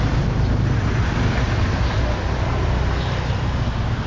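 Steady low rumble of outdoor background noise, with no single event standing out.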